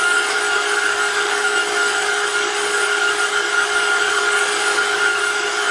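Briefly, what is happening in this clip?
Electric motor driving a hydraulic oil pump, running at a steady speed with a constant whine and no change in pitch.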